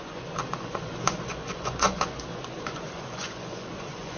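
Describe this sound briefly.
Scattered plastic clicks and taps from an Asus Eee PC 1015 netbook's case and screen panel being handled while its hinge screws are undone with a small screwdriver.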